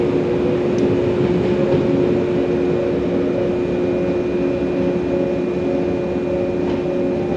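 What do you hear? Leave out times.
A yellow JR West 115-series electric train pulling out of the station and moving away.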